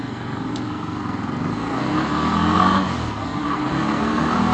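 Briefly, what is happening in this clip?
Sport motorcycle engine pulling away from a stop and accelerating up through the gears.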